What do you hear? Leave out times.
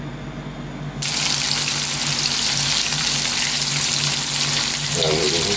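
Salmon steaks sizzling in hot olive oil in a frying pan.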